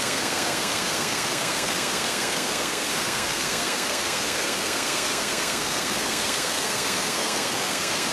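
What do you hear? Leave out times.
Waterfall cascading down a steep rock face: a steady, loud rush of falling water.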